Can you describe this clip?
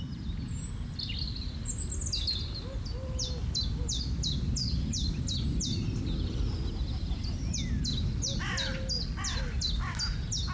Soundscapes > Urban
A recording on a canal.
birds, train, Field, ambience, traffic, residential, recording